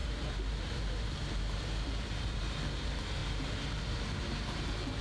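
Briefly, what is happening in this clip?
Loud, steady din of a ship's engine room with its machinery running, a deep hum under a constant hiss.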